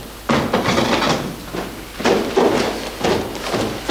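Scuffling and shuffling as a man takes hold of an old man and hauls him along, in two noisy stretches that start suddenly about half a second in and again about two seconds in.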